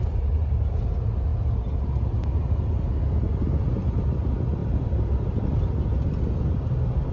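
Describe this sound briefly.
A vehicle driving, its engine and road noise making a steady low rumble.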